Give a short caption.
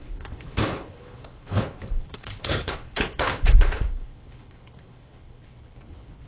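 Scattered clicks and metallic knocks from handling an aluminum medicine cabinet, its hinged door and its mounting screws.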